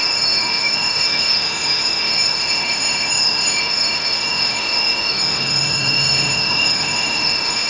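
Altar bells rung continuously during the elevation at the consecration of the Mass: a sustained high, ringing jangle, broken briefly near the end and rung once more.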